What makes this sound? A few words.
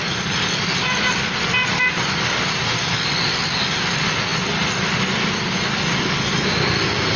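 knife grinder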